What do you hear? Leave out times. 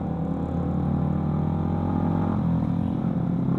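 Motorcycle engine heard from the rider's seat, pulling up through the gears.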